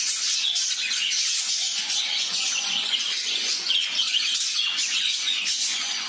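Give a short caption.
A flock of budgerigars chattering without a break, many quick high chirps and squawks overlapping.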